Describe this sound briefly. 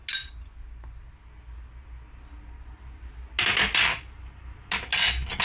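Spoon and dishes clinking against ceramic plates and glass bowls as herbs and spices are tipped and scraped onto minced meat: scattered sharp clinks and taps.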